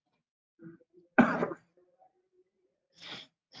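A man coughing: one loud, sharp cough about one and a half seconds in, then two quieter short coughs near the end.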